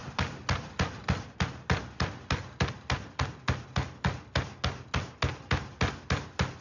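Meat mallet repeatedly pounding a raw ribeye steak flat on a plastic cutting board, with the textured tenderizing face striking the meat. The blows come quickly and evenly, about four a second.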